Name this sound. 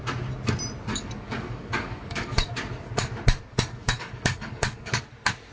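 wrench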